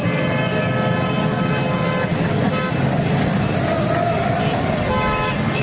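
Car horns honking in celebration in a busy street over traffic rumble and crowd noise. One long steady horn blast fades just after the start, a short one sounds about two and a half seconds in, and another begins near the end.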